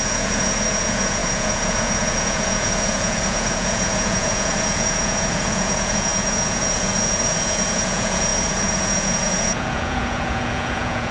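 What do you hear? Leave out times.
High-speed jetfoil's gas turbines running at the pier, a steady high whine over a dense hum.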